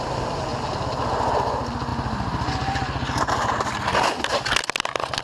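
Vehicle engine running steadily, then a quick series of sharp knocks and clatter about four seconds in.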